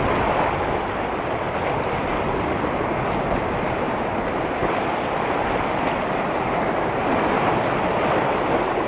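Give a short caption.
Sea waves washing over and breaking on shoreline rocks.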